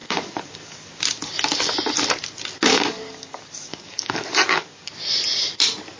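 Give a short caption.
Plastic wrestling action figures knocked together and against a toy ring by hand: a run of irregular sharp clicks and knocks, with short rustling scrapes in between.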